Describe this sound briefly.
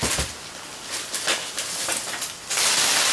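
A thin plastic carrier bag rustling and crinkling on and off as odds and ends are tipped and dropped into it, with a few sharper knocks of harder items landing.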